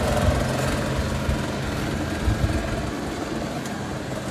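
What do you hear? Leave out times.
Golf cart driving away across grass, its motor a steady low drone that slowly fades as it moves off.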